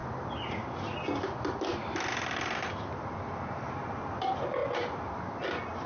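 Hard plastic clicks and knocks as the hopper of a Baratza Encore burr grinder is seated and turned, with a short burst of rapid clicking about one and a half seconds in. Birds chirp faintly.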